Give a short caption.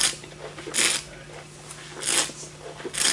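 A wine taster's mouth and breath sounds while working the wine's finish.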